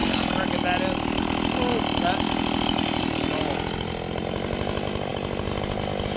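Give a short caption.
Gas chainsaw cutting a log into firewood rounds.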